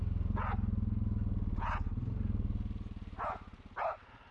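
Honda Foreman 500 ATV's single-cylinder engine running with an even pulse, then easing off and going quieter about three seconds in. A dog barks five times over it, the last three in quick succession.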